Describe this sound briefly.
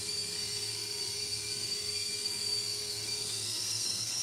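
Daewoo Mynx 500 vertical machining center spindle running at 6,000 RPM with a steady high whine.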